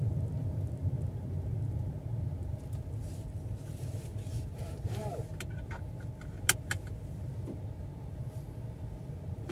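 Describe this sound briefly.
A small car driving on a paved road, heard from inside the cabin: a steady low engine and tyre rumble with a few light clicks and rattles.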